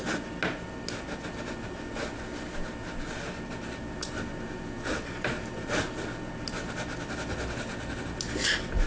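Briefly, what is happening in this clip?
Computer mouse clicking now and then, a handful of short, sharp clicks spread out, over a low steady room hum.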